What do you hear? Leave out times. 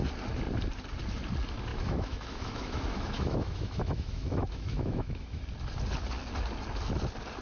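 Wind rushing over the microphone while a mountain bike rides fast along a trail, with frequent bumps and rattles over rough ground.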